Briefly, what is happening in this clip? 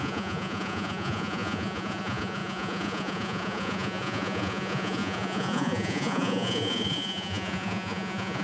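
Turbo-diesel drag-racing pickup engine idling steadily.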